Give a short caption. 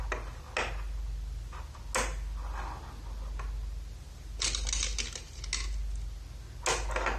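Magnetic rods and steel balls clicking sharply as they snap together, about ten separate clicks, between softer rattling and scraping of the small metal pieces being handled. A steady low hum runs underneath.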